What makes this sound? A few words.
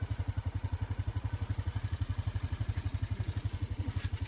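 ATV engine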